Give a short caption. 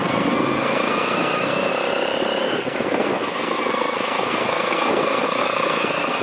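Street traffic heard from a moving vehicle: motorcycle-type engines running, with long held engine tones that rise and fall slowly as speed changes, and voices at times.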